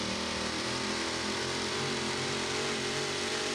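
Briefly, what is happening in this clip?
A modified four-wheel-drive pulling truck's engine runs at full throttle under load.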